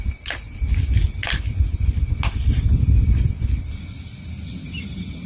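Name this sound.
chopsticks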